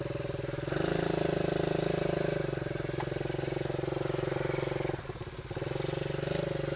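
Small ATV engine running under a rider, picking up revs about half a second in, easing off briefly around the middle, then pulling again.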